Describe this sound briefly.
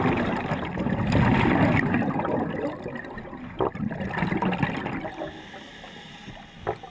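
Scuba diver's exhaled breath bubbling out of an open-circuit regulator, heard underwater.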